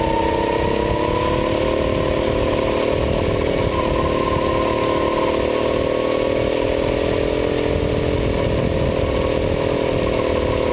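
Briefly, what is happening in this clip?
Go-kart engine running hard at racing speed, its pitch rising and falling gently through the corners, with a low rumble underneath.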